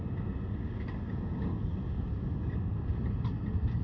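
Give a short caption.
Jet engines of a Mitsubishi MRJ90 regional jet running as it moves on the runway: a steady low rumble.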